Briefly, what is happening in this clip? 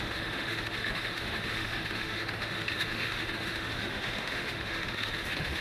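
Huanglong 600 motorcycle's inline-four engine running at steady revs while riding, under an even rush of wind and road noise.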